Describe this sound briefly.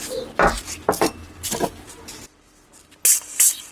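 Rusty Winchester 1895 rifle parts being handled and taken apart by hand: scattered sharp metal clicks and knocks, some against a wooden block.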